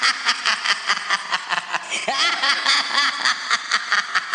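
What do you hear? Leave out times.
Silence.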